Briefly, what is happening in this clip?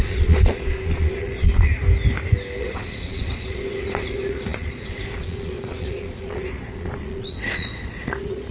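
Small birds calling in park trees.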